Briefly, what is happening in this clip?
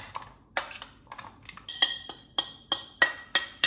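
A metal spoon clinks and scrapes against a ceramic plate and a steel saucepan as cooked farro is spooned out and stirred.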